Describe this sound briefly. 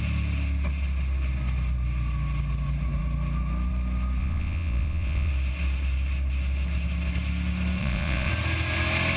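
Car engine and wind noise at speed in a poor-quality, muddy recording with a constant heavy low rumble. The car pulls hard up a straight through third into fourth gear.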